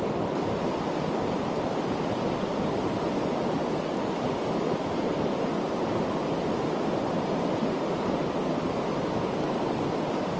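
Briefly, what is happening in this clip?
Mountain river rushing past in a steady, even hiss.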